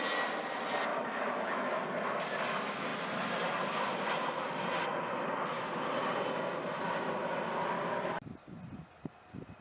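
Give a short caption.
Jet engines of a Wizz Air Airbus A320-family airliner at climb power after take-off: loud, steady jet noise with a whine slowly falling in pitch.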